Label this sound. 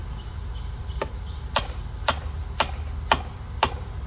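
hammering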